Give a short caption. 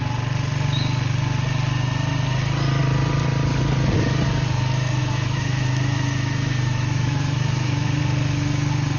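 Small motorcycle engine running steadily at a low, even hum as it rides through flood water.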